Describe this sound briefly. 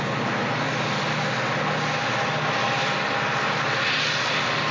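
Several Denver & Rio Grande Western diesel-electric locomotives running as a freight train approaches and passes close by, their engines making a steady low hum.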